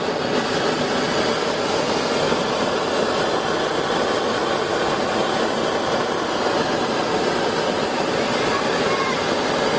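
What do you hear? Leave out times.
Gas blowtorch wand burning with a steady rushing hiss as it singes an animal head.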